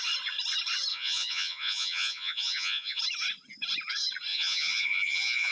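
A chorus of jungle bush quail calls: rapid, high, rhythmic call notes repeating about four to five times a second, as used to lure wild quail. The calls break off briefly a little before three and a half seconds in. Near the end a steady high trill joins them.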